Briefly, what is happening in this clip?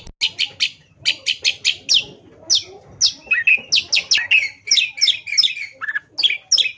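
Long-tailed shrike (cendet) singing hard: a fast, nearly unbroken stream of sharp chirps, trills and mimicked notes of other birds.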